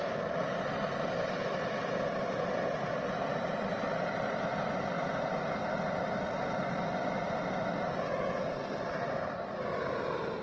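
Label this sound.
gas blowtorch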